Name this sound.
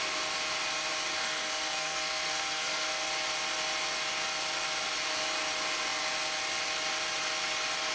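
spindle carver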